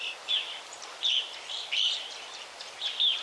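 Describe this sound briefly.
A bird chirping over and over.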